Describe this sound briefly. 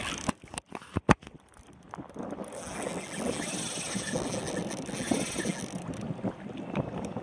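Wind buffeting the microphone over water lapping against a kayak's hull at sea.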